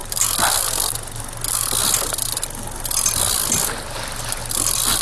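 Boat's outboard motor ticking over in gear at slow cruising speed, a steady low hum, with water and wind hiss rising and falling over it.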